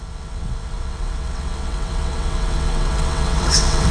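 Low electrical hum with no voices, growing steadily louder.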